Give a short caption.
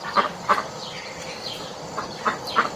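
Chickens giving short, quick clucks in repeated runs of several notes, over faint chirping of insects and wild birds.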